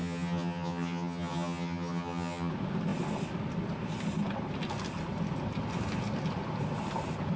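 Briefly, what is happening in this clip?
Caledonian Sleeper train running along the track, heard from inside the train: a steady rumble of wheels on rail.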